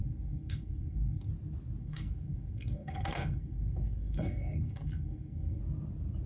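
Eating at close range: chewing and crunching, with sharp clicks of a plastic fork against plastic food tubs and a louder clatter a little over three seconds in, over a low steady hum.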